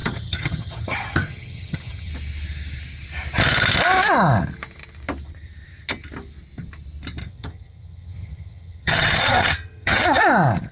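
Impact wrench rattling on a car wheel's lug nuts in short bursts: one about three seconds in and two close together near the end. Its motor winds down in pitch as each burst stops.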